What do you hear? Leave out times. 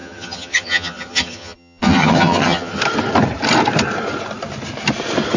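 Small irregular clicks and ticks of an Allen key winding back the retaining-clamp screws of a BMW E36 factory dash radio.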